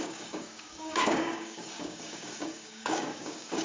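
Sliced mushrooms frying in oil in a metal pan, sizzling, as a spatula stirs them in with turmeric. There are a few louder scrapes of the spatula against the pan, about a second in and again near the end.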